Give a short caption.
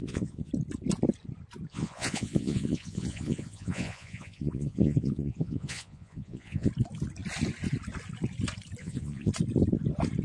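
Sea water sloshing and lapping against a small fishing boat's hull in uneven surges, with scattered sharp knocks.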